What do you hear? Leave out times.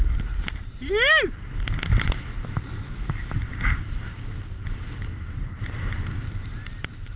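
Steady rushing hiss of a rider sliding fast down a snowy slope, with wind on a helmet-mounted camera's microphone.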